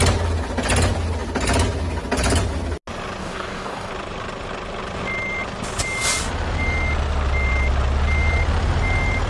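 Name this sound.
reversing truck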